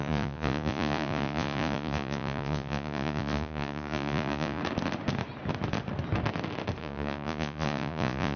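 Fireworks display with many shells bursting and crackling at once. The cracks come thick and fast, overlapping over a constant low rumble, without a pause.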